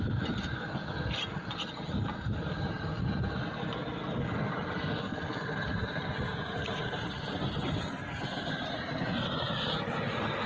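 Propane roofing torch burning steadily as it heats the seam of a torch-on bitumen membrane, with wind buffeting the microphone.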